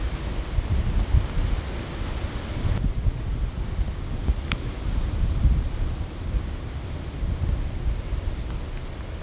Ctra. las Meleguinas, Las Meleguinas, Las Palmas, Spain - The storm ema inside and outside of the house
the local tv news and howling of the wind outside the house.
2 March 2018, ~19:00